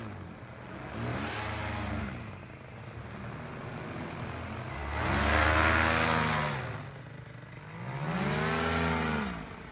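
Minari two-stroke paramotor engine and propeller running overhead. Its pitch and loudness rise and fall in about three swells, the loudest about halfway through, as the machine swings round in the aerobatic manoeuvres.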